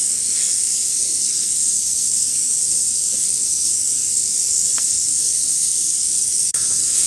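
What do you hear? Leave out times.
Summer cicada chorus: a steady high-pitched hiss, with a few faint clicks.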